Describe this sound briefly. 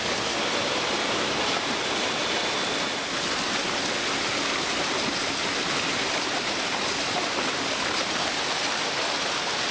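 Water jetting from a pipe into a crowded salmon holding tank, a steady, loud rushing and splashing as the fish churn the water.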